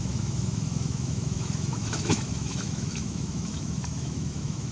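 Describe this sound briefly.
Steady outdoor background noise: a low rumble under a high, even hiss.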